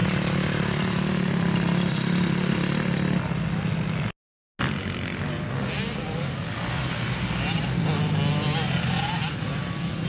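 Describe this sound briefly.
Dirt bike engines racing on a motocross track, revving up and down as the bikes pass, with two brief dropouts where the sound cuts out.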